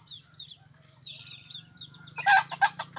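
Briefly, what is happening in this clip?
Sabiá-coca thrush singing.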